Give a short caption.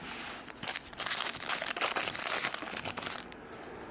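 Wrapper of a 2010 Panini Classics football card pack crinkling and tearing as it is ripped open.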